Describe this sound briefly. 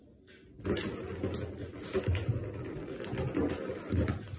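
A cat batting at a round plastic track-ball toy with a cardboard scratch pad.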